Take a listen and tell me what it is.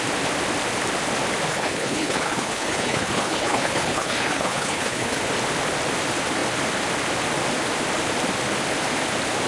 Larrun Riviere close distance
Rivière près de La Rhune, pays basque.
Distance moyenne.
River next to Larun, basque country. Med. distance
Sound Devices 633/Schoeps MSTC64 ORTF